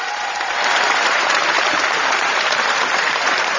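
Audience applauding: the clapping swells about half a second in and then holds steady.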